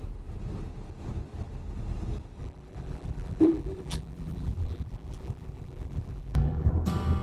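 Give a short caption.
Tyre and road noise inside a Tesla Model Y's cabin.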